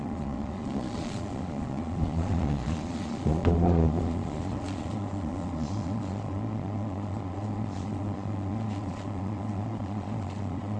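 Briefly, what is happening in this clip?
Class 345 electric train running at speed, heard from inside the carriage.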